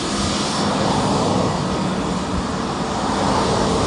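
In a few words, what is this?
jet airliner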